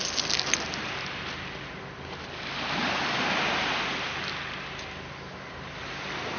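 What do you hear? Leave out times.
Sea surf: small waves breaking and washing up the shore.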